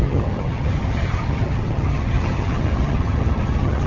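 Wind buffeting the microphone: a steady, fluctuating low rumble under an even outdoor hiss.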